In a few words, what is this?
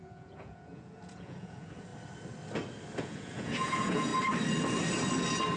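electric train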